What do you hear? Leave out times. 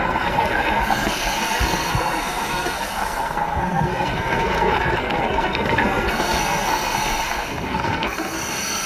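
Scuba divers' exhaled bubbles from their regulators, heard underwater.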